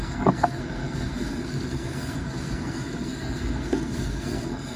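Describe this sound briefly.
Windsurf board, a Starboard 104-litre with a weed fin, sailing over open water: a steady rush of water and wind, with a few sharp slaps of the board on chop.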